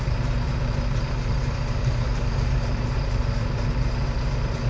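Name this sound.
threshing machine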